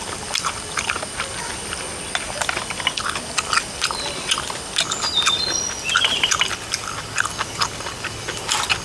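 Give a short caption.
Close-up eating of grilled freshwater snails: chewing, with irregular sharp clicks and light scraping as a bamboo stick picks the meat out of the shells and the shells knock together.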